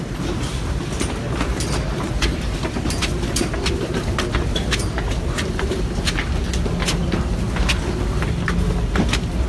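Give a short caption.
Crowd of commuters on the move in a subway station.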